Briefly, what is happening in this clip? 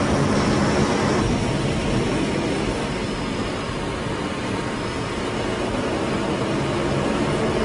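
Lockheed KC-130J Hercules's turboprop engine running, with its six-bladed propeller turning.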